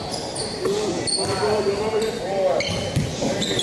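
A basketball bouncing on a hardwood gym floor, with several short, high sneaker squeaks as the players move, and voices talking in the background of the hall.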